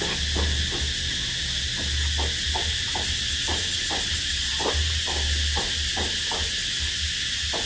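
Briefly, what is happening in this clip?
Steady high-pitched drone of insects, under an uneven low rumble and scattered light clicks and knocks.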